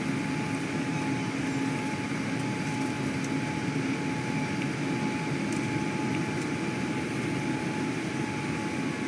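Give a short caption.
Steady cabin noise inside a Boeing 787-8 on final approach: the rush of airflow and its Rolls-Royce Trent 1000 engines running, with a steady low hum and a fainter higher tone.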